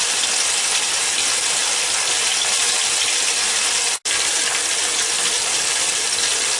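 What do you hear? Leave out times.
Chicken wings deep-frying in a pot of hot oil: a loud, steady sizzle and bubbling.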